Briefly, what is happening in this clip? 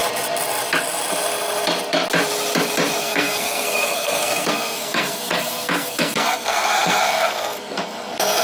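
Band saw running and cutting through thick wooden blocks, the cutting noise swelling and easing as each cut goes in and comes out.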